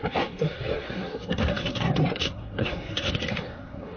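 Plastic and die-cast toy vehicles clicking and clattering against each other as hands rummage through a cardboard box of them: an irregular run of short, sharp clicks and knocks.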